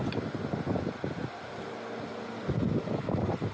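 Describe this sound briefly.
Tool handling on a pine board on a wooden workbench.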